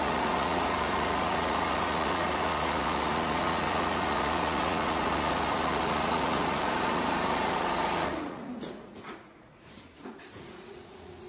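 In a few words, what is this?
sewing machine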